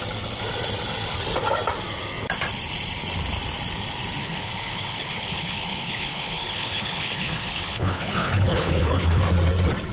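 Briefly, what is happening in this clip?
Hollow-chisel mortiser running with a steady motor hum, its square chisel bit plunged again and again into a wooden chair leg to cut a mortise, each plunge a louder burst of cutting noise. The cuts come in groups.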